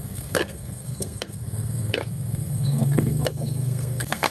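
Mud clam shells dropped one at a time into a hot metal wok, clacking against the pan and each other in several sharp knocks about a second apart, over a steady low hum.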